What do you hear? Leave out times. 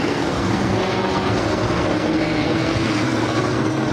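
A pack of compact dirt-track race cars at racing speed, their engines running hard in a loud, continuous din. The pitch of the engines rises and falls as the cars accelerate and lift through the turns.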